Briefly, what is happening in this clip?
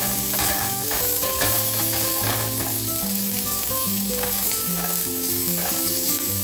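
Onions and garlic sizzling in hot oil in a nonstick frying pan.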